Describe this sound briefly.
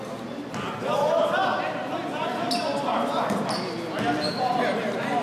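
A basketball bouncing on a hardwood gym floor during a game, with players shouting. The sound echoes around a large gym hall.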